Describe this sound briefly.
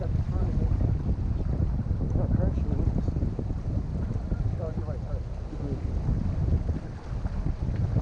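Steady wind rumble buffeting the microphone over water rushing along the hull of a sailboat under way under sail.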